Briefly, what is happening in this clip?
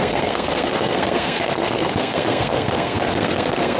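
Aerial fireworks display: a run of separate sharp bangs.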